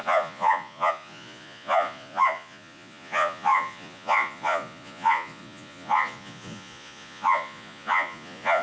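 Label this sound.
dog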